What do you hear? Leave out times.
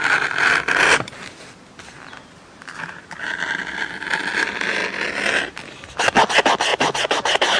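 Fingertips rubbing over the leather of a wet-molded leather coaster, a scratchy rubbing in four passes with short pauses between them, the last one made of quick repeated strokes.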